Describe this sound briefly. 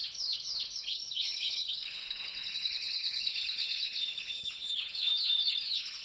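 Spanish timbrado canaries singing without a break: rolling trills of fast repeated notes, glides and clear held whistles.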